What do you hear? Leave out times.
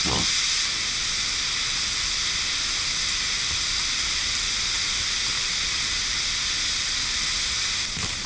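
Steady high-pitched chorus of night insects in the forest, like a sizzling hiss.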